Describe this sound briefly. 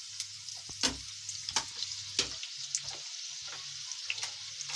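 Sliced onions sizzling in hot oil in a nonstick kadai, freshly added, with frequent small pops.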